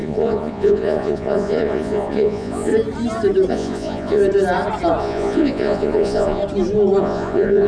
Biarritz, hippodrome des fleurs
hippodrome, course de chevaux, horse race track, horse races